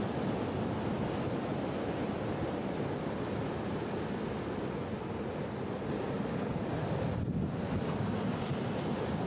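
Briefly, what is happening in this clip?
Heavy storm-surge waves breaking and churning against a sea wall, a steady loud rush of surf. Strong wind buffets the microphone.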